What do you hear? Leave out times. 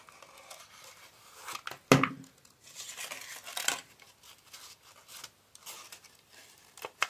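Old book-page paper rustling and crinkling in irregular bursts as the petals are handled and glued together, with a few sharp clicks and taps in between.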